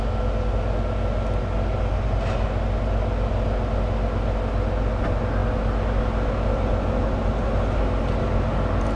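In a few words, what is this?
diesel engine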